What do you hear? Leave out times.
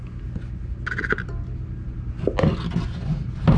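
Kitchenware being handled as ingredients go into a mixing bowl: a few sharp knocks and taps.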